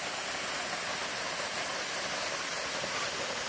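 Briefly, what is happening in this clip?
Waterfall pouring down a rock face into a shallow pool: a steady, unbroken rush of falling water.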